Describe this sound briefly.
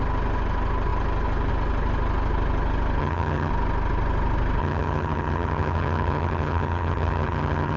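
Mahindra compact tractor's diesel engine running steadily.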